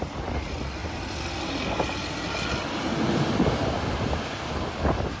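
Champion motor grader at work clearing snow: its diesel engine running steadily under load, with several knocks and scrapes from the plow and blade on the snowy road.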